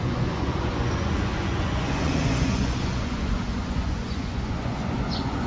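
Steady rushing noise of road traffic going by, with a few short, high chirps in the second half.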